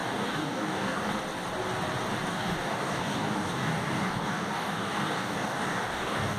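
Heavy rain pouring down on corrugated roof sheets: a steady, dense hiss of drops. Low piano notes come in faintly near the end.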